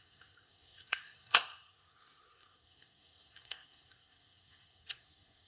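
Scattered sharp clicks and knocks of hand tools and small metal parts being handled, about seven in all, the loudest about one and a half seconds in with a brief ring.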